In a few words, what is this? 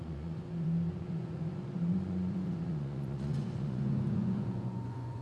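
machine hum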